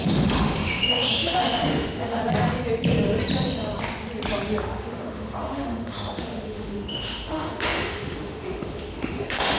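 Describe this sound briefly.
Badminton doubles rally: rackets striking the shuttlecock in sharp, unevenly spaced hits, with footfalls on the wooden court floor, echoing in a large hall.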